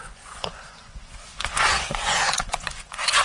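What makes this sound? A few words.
air rifle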